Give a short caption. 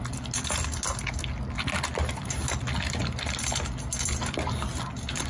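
Two Shiba Inu eating dry kibble from a stainless steel bowl and a plastic slow-feeder bowl.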